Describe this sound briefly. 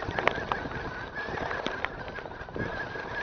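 Mountain bike rolling down a dry dirt trail with a steady high-pitched squeal from its disc brakes held on, over a rattle of tyres and frame with sharp knocks from stones.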